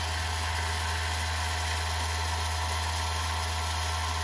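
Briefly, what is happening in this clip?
RC model construction machines running: a steady, engine-like low hum under a constant mechanical whine.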